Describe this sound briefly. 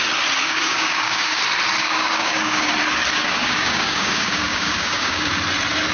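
HO-scale Model Power/Playart Shinkansen bullet train running on model railway track: a small electric motor's whine over the rattle of wheels on the rails.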